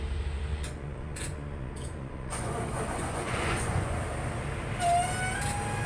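Diesel engine running steadily, with a few sharp knocks in the first two seconds and a broad hiss joining from about two and a half seconds in.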